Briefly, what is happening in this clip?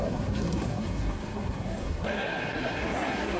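Kyiv Metro train running.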